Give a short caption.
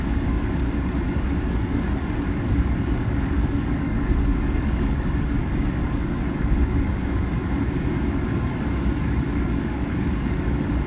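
Boeing 787-10 cabin noise while taxiing after landing: a steady low rumble from the jet engines at idle and the rolling airframe, with a faint steady whine above it, heard from inside the cabin.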